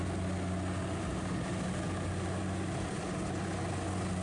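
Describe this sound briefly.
Kubota DC70 Plus rice combine harvester running at working speed while cutting and threshing rice: its diesel engine and threshing machinery give a loud, steady drone.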